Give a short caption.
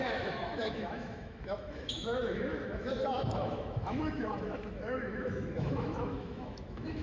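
A basketball bouncing on a hardwood gym floor during play, with indistinct shouting from players and spectators echoing around the large gym.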